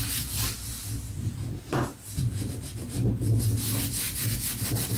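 Cloth rubbing over freshly glued paper on the edges of a wooden box frame, smoothing it flat, in faint repeated strokes. A single sharp click about two seconds in.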